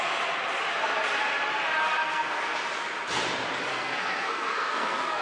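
Ice rink arena ambience of overlapping voices from spectators and players during a stoppage in play, with one sharp knock about three seconds in, like a stick or puck striking ice or the boards.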